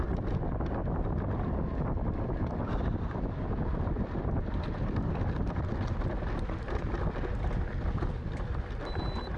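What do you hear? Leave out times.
Wind buffeting the microphone over a mountain bike rolling fast down a dirt trail: tyre noise on the dirt, with frequent sharp clicks and rattles throughout.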